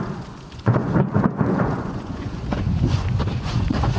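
Distant explosions from an AGS automatic grenade launcher firing: a sudden bang at the start, more dull bangs about a second in and again near the end, over a continuous rolling rumble.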